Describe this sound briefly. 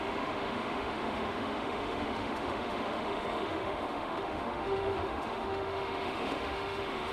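1997 Ford Ranger driving, heard inside the cab with the rear window open: steady road and drivetrain noise with a whirring whine from the rebuilt rear differential that comes and goes. The owner says such a whine can come from the ring and pinion gears not meshing perfectly.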